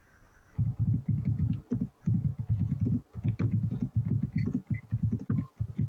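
A remote caller's voice coming through a failing video-call connection: muffled, garbled low fragments that chop in and out, the speech itself unintelligible as the audio breaks up.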